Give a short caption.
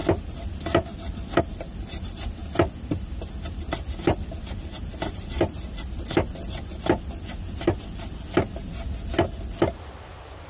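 Machete blade shaving strips off a bamboo tube, a sharp crack at each stroke.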